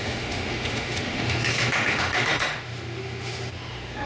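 Lamb hooves clattering on a hard clinic floor: a quick flurry of sharp clicks about one and a half seconds in, lasting about a second, over a faint room hum.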